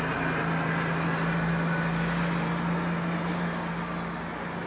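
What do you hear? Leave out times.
City road traffic: motor vehicles passing.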